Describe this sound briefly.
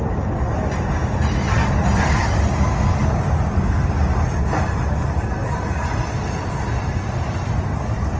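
Freight train cars, centerbeam flatcars loaded with lumber, rolling past: a steady low rumble of steel wheels on the rails.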